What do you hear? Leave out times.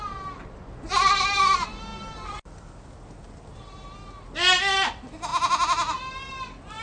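Goats bleating over and over.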